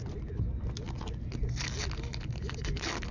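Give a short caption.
Foil trading-card pack wrappers crinkling and tearing as packs are opened and handled, in bursts of crackle with sharp snaps.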